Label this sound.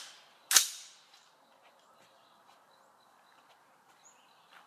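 gunshot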